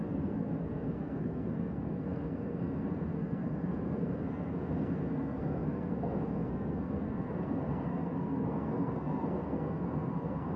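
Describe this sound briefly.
Running noise of an E231 series electric train heard from inside the car while under way: a steady rumble of wheels on rail with a faint whine over it.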